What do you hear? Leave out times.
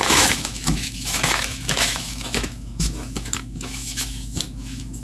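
A padded bubble mailer being torn open and crinkled by hand.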